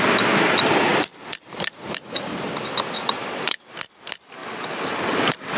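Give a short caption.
A hammer tapping a steel chisel to chip rock away from a pocket of quartz crystals.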